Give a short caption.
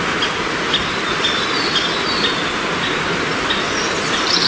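Forest river flowing with a steady rush.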